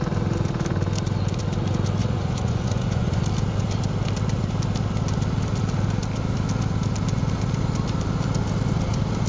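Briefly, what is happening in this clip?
Motorcycle engines running steadily as the bikes ride along, with wind rushing over the microphone.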